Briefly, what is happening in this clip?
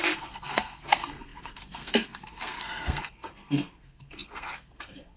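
Clear plastic blister packaging crinkling and clicking while small action-figure parts are handled and pried out of the tray, a scatter of short crackles and taps.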